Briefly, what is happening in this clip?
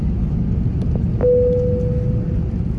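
Steady low rumble of a British Airways Airbus A380's Rolls-Royce Trent 900 engines and the airflow, heard inside the upper-deck cabin during takeoff and initial climb.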